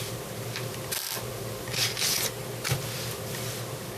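Thin plastic magnetic viewing film being handled and laid onto a flexible magnet sheet: a short rustling swish about a second in, two shorter scrapes around two seconds, and a sharp tap near three seconds.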